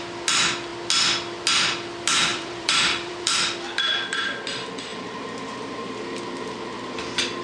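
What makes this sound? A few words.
anvil hammering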